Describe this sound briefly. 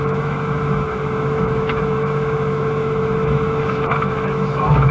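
Excavator's diesel engine and hydraulics running steadily under digging load, heard from inside the cab, with a steady whine over the engine rumble.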